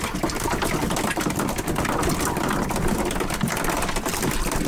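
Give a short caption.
Wind buffeting the microphone: a steady, crackling rush of noise.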